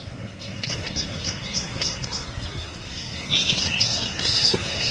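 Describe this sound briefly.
Small birds chirping steadily outdoors, many short quick calls overlapping.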